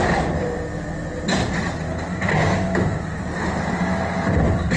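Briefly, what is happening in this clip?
Automated side-loader garbage truck idling with its hydraulic arm working.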